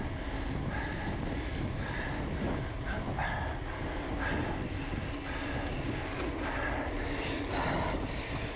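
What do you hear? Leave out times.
Mountain bike being ridden over rough ground, picked up by a GoPro on the bike or rider: a steady rumble of tyres and wind on the microphone.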